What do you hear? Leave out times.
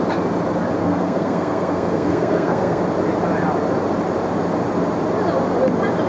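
Fiber laser marking machine running steadily as it marks a black-coated bottle turned on its rotary axis, a continuous even noise with a few faint clicks. Faint voices sit in the background.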